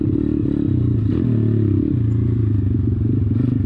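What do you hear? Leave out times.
Off-road motorcycle with a 140cc YX single-cylinder four-stroke engine, ridden on a trail with the throttle opening and closing, so the engine note rises and falls.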